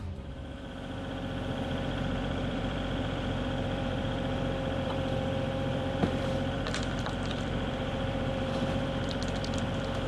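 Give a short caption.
Mini excavator's diesel engine running with a steady hydraulic whine, with scattered knocks and scrapes of concrete blocks being broken and handled.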